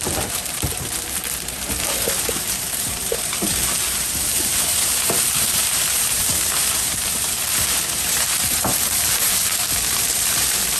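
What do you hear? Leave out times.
Rice frying in a skillet with a steady sizzle, stirred and turned with a wooden spatula that knocks and scrapes against the pan now and then.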